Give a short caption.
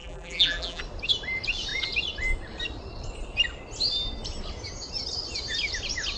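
Dawn chorus: many songbirds singing at once, with overlapping chirps, whistles and rapid trills throughout.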